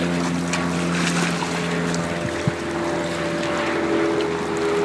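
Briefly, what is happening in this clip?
Steady drone of a distant motorboat engine over wind and lapping water.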